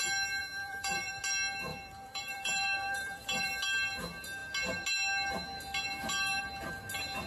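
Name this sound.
steam locomotive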